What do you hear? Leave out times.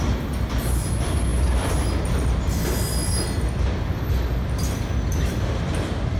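Freight train of autorack cars rolling past close by: a steady low rumble of wheels on rail.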